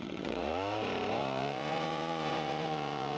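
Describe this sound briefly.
Two-stroke chainsaw idling.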